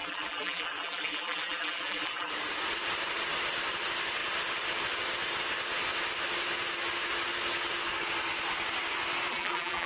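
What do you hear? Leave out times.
Two 70 mm 12-blade electric ducted fans on a model Boeing 767 freighter, run up on the bench: a steady whine over rushing air.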